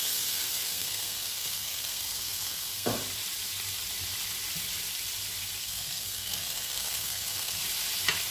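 Beef and chorizo frying in hot oil with a steady sizzle, a pile of bean sprouts just laid on top. Near the end a metal spoon clicks lightly against the pan as the food is turned.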